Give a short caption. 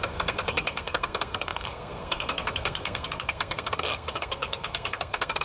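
Japanese house bat (Pipistrellus abramus) echolocation calls, made audible by a bat detector: fast trains of dry clicks that come in runs, some stretches packed much more densely than others.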